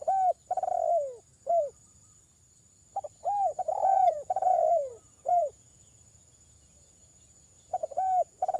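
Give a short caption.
Spotted dove (tekukur) cooing.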